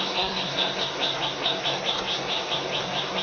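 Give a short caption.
A songbird singing.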